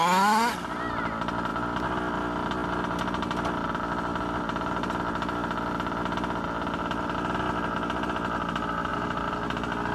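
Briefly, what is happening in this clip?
Losi 5ive 1/5-scale RC truck's two-stroke petrol engine revving briefly.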